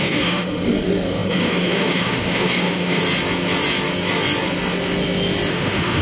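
Electric grinding wheel running with a steady hum while a knife blade is ground on it: a rasping grind that comes in repeated passes, with a short break about half a second in.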